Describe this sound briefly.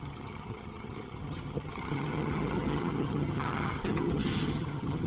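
Heavy diesel dump truck engines running.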